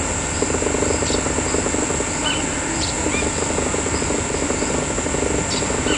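Tropical rainforest insects keeping up a steady high-pitched buzz, with a few short chirps about three seconds apart.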